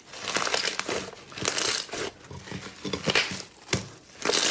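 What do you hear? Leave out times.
Hands squeezing and kneading slime, making dense crackling, clicking pops.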